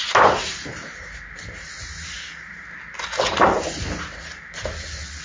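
Thick paper pages of a coloring book being turned by hand: two quick swishing page flips about three seconds apart, with light paper rustling between.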